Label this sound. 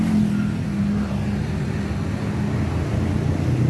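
vehicle engine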